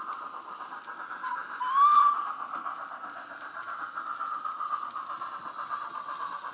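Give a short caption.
Hornby K1 model steam locomotive's DCC sound decoder playing a Wheeltappers steam sound file through a small speaker in the tender: a steady run of exhaust beats and hiss.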